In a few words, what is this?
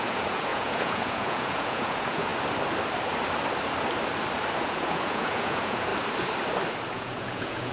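stream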